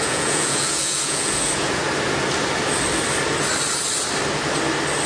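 Steady, loud machine running, with short bursts of high hiss coming and going about five times.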